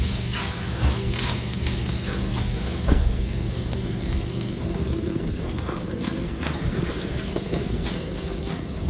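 Ground beef frying faintly in its own fat in an enamelled cast-iron Dutch oven, with soft scrapes and light taps from a silicone spatula stirring it.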